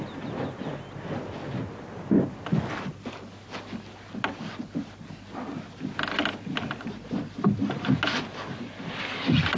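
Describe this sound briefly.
Irregular knocks, scrapes and brush strokes of hand work on the wooden hull of an upturned log-driving boat, including a brush spreading a dark coating along the planks.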